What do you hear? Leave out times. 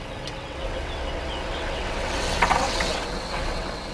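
Mercedes-Benz GLA 250's engine idling as the car creeps backward onto a wooden board and the edge of a tire lying flat, pressing on the tire to break its bead.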